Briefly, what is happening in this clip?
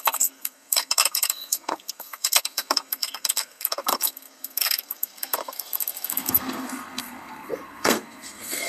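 Small metallic clicks and scrapes of a precision screwdriver working screws out of a steel bracket inside an opened hard drive, with light clinking of the loose metal parts.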